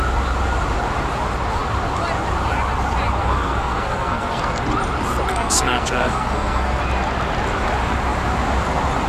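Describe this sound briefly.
Emergency-vehicle siren in a slow wail.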